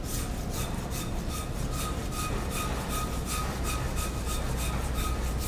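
Flat hand rasp scraping a plaster positive model of a transfemoral prosthetic socket in quick repeated back-and-forth strokes, about three to four a second, shaving plaster off to reshape the socket's brim.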